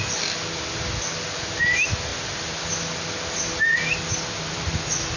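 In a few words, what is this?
parrot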